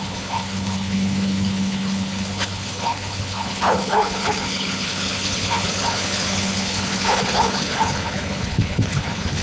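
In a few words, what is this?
dog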